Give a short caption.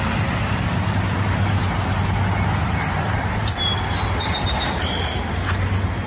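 Outdoor garden ambience: a steady low rumble throughout.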